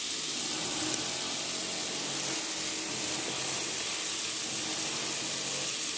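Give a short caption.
Tomato wedges and shallots sizzling as they fry in oil in a granite-coated pot, with a steady hiss. A few sharp clicks come as tongs knock against the pot while turning them.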